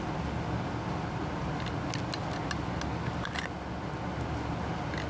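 Steady low background hum, with a few light clicks and taps about two to four seconds in.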